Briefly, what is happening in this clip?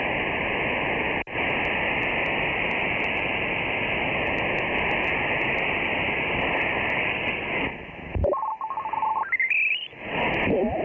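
Kenwood TS-590 HF transceiver receiving in lower sideband while it is tuned across the 40 m band: a loud, steady rush of band noise.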